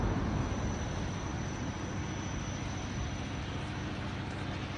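The rumble of an explosion fading away at the start, then a steady rushing noise.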